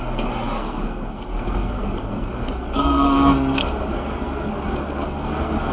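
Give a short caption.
Steady road and engine noise of a moving car, heard from the dashcam.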